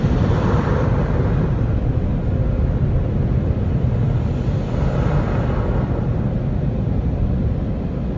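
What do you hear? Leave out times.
Express car wash tunnel machinery heard from inside the car.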